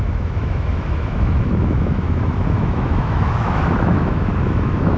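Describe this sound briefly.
Wind buffeting the microphone of a moving motorbike: a steady low rumble, with the bike's engine and road noise beneath it and a few brief swells along the way.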